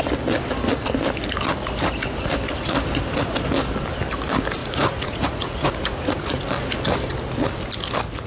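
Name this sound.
chewing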